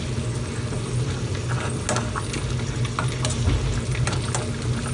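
Metal ladle clinking in a stainless steel pot of simmering braised pork leg as the liquid is spooned over the meat: a scatter of short sharp clicks, the loudest about two seconds in, over a steady low hum.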